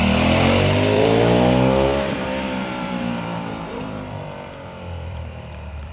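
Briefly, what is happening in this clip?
KTM 990 Adventure's LC8 V-twin engine through a GPR aftermarket exhaust.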